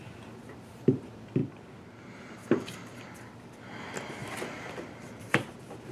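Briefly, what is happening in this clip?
Sleeved trading cards being handled on a playmat over a wooden table: light taps as cards are set down and picked up, about seven in all.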